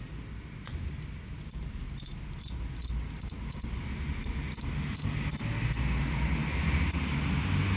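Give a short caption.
Small, sharp metallic clicks of steel watchmaker's tweezers working on a Ulysse Nardin UN-118 watch movement.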